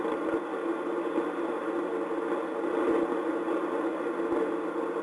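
Westinghouse RA/DA regenerative radio giving a steady hum and static with a few faint crackles while its tickler knob is turned: the station has dropped out to noise, which the owner puts down to touchy loose connections in the set.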